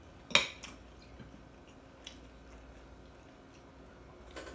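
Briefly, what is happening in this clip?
Spoon and fork clinking and scraping against ceramic plates as food is eaten: scattered sharp clinks.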